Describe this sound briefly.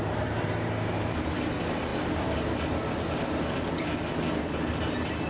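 Steady low drone of a car ferry's engines heard from its open passenger deck, with wind noise.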